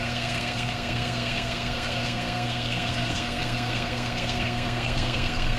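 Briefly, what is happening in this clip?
Aquarium filter running: a steady electric motor hum under the constant hiss of moving water.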